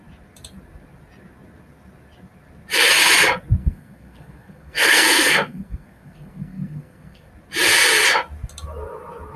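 A person's voice pronouncing the English 'f' sound three times, each a held, breathy hiss of about half a second, about two to three seconds apart.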